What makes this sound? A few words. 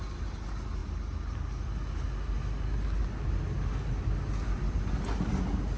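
vehicle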